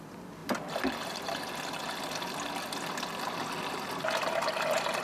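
Water running from a KitchenAid refrigerator's water dispenser into a plastic cup: a click about half a second in, then a steady stream that grows a little louder near the end. The flow shows the new filter head has cleared the blocked water supply.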